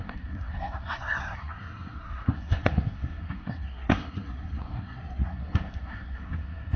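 Aerial fireworks shells bursting: a string of sharp bangs at uneven intervals, the loudest about four seconds in.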